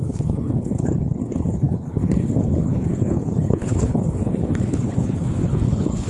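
Heavy wind rumble on the microphone from riding along a road, with car traffic running underneath.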